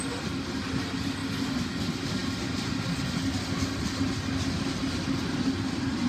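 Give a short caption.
Freight train of covered hopper cars and tank cars rolling past, a steady rumble and rattle of steel wheels on the rails that holds an even level throughout.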